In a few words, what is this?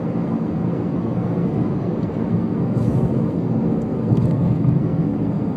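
car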